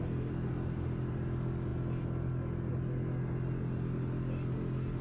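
Outboard motor of an inflatable dinghy running steadily at speed, its drone holding one even pitch throughout.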